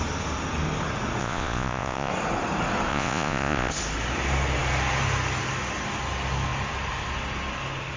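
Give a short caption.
City street traffic: cars and a city bus running along the avenue with a steady low engine rumble that swells a couple of times, and a few sharp clicks.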